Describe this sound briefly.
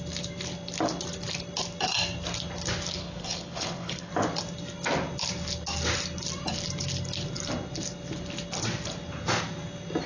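Metal spoon clinking and scraping against a ceramic bowl in irregular taps while ground chicken is mixed.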